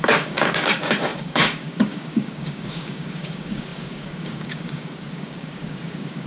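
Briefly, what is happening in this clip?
Pokémon trading cards handled on a table.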